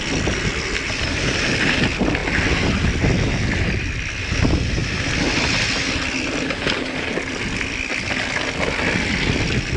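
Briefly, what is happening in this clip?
Giant Trance full-suspension mountain bike on a fast trail descent: wind rushing over the action camera's microphone, tyres rolling over dirt, and frequent knocks and clatter from the bike over rough ground.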